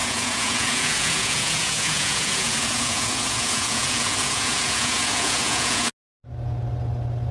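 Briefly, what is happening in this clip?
Handheld shower head spraying water onto a tiled wall, a steady hiss of spray, in several separate takes with abrupt cuts between them.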